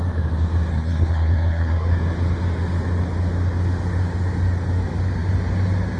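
A heavy engine running with a steady low drone.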